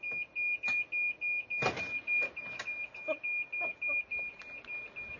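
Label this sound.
reverse beeper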